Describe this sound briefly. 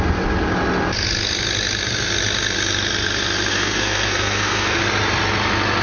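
Farm tractor's diesel engine running steadily while it pulls a livestock trailer loaded with cattle.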